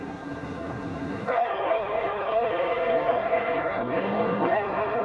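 A locomotive's multi-note air horn starts suddenly about a second in and sounds one long held chord. Before it there is the steady rumble of a train.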